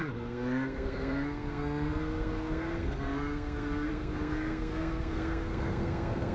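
Motorcycle engine accelerating hard. A quick rev at the start, then its pitch climbs steadily, dipping briefly about two and a half seconds in as it shifts up a gear.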